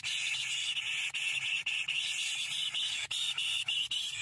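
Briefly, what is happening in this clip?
White-throated kingfisher nestlings begging: a steady, high-pitched chorus of rapid squealing calls that runs on without a break.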